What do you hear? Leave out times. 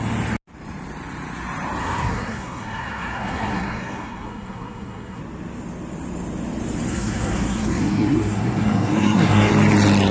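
Diesel bus engines.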